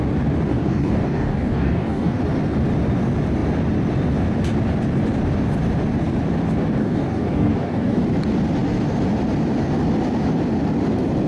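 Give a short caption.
CTA Blue Line 'L' train running at speed on the elevated structure, heard from inside the car: a steady, even noise of wheels on rail with no let-up.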